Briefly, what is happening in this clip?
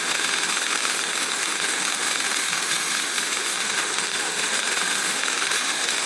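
Drill press running.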